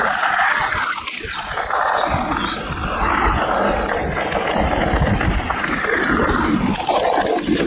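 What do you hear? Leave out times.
Wind buffeting the camera microphone on an e-mountain bike riding a dirt forest trail, a rough rumble that swells and dips with speed, with tyres crunching and small rattles and ticks from the bike over the ground.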